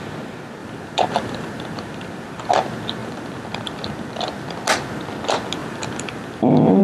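Scattered sharp plastic clicks of a Megaminx's faces being turned by hand, about a second or two apart. Near the end a voice hums one steady note for about a second.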